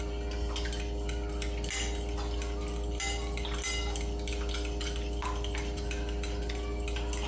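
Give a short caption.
Raw eggs being beaten in a bowl with a kitchen utensil: quick clicks and clinks of metal against the bowl, in bursts with short pauses between. A steady low hum runs underneath.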